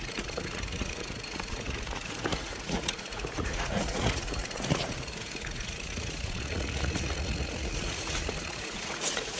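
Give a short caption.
Mountain bike ridden down a rough, technical dirt singletrack: a continuous rumble and rattle of tyres, chain and frame over the trail, broken by sharp knocks as the wheels hit roots and rocks.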